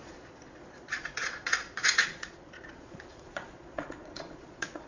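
Hard plastic parts of a lazy-neck phone holder clicking and knocking as the phone clamp is handled and fitted to the end of its flexible arm: a quick run of clicks about a second in, then a few scattered ones.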